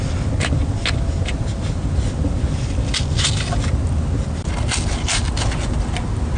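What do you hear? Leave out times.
Small knife cutting into a raw apple.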